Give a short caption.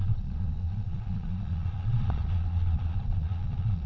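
Wind buffeting the microphone and water rushing along the hull of a racing yacht under sail, a steady low rumble with a hiss of spray over it. A few faint ticks come through now and then.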